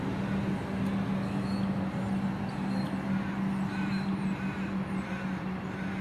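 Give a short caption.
A Comeng electric multiple-unit train standing at a platform, with a steady electrical hum that slowly fades.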